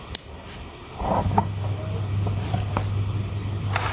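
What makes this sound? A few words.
pruning shears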